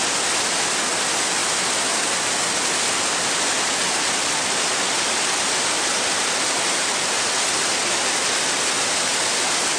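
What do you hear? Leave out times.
Mountain creek cascading as white water through a narrow rock gorge: a loud, steady rush of water with no let-up.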